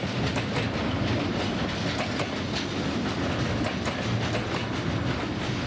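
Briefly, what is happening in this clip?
Wagons of an intermodal freight train, pocket wagons loaded with lorry semitrailers, rolling past: a loud, steady rumble of wheels on rail with continual clattering over the rail joints.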